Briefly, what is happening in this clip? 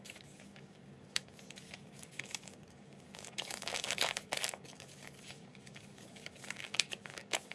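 A sheet of paper being handled and folded by hand: irregular rustling and crinkling as it is folded and creased, coming in several louder bursts with quieter handling between.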